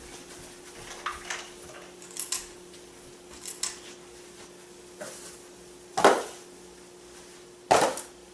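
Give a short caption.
Small cardboard boxes being handled on a carpeted floor.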